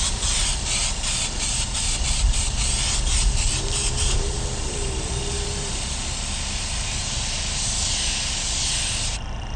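Side-feed Grex airbrush with a 0.5 mm nozzle spraying paint on compressed air from a small piston compressor: a loud air hiss that comes in quick spurts for about the first four seconds, then holds steady and cuts off shortly before the end. A low rumble runs underneath.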